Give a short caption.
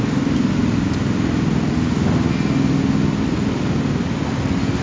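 Steady low rumble of road traffic, with engine noise running on without a break.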